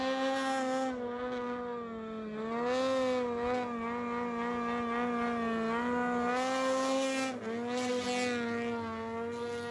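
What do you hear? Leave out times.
Ski-Doo 600 RS race snowmobile's two-stroke engine running at high revs while water skipping across a river, its pitch held nearly level with small dips and rises as the throttle is worked.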